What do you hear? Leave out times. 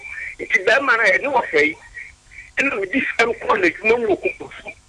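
Speech only: a person talking over a telephone line.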